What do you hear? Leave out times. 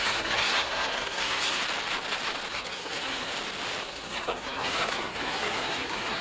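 Small Silberwirbel ground spinners (youth fireworks) hissing as they spray sparks on concrete. The hiss swells and eases in several surges.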